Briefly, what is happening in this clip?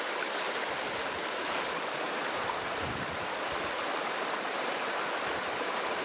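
Steady rush of flowing stream water.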